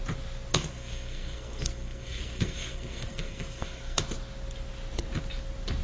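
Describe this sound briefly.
Computer keyboard typing: faint, irregular keystroke clicks over a steady faint hum.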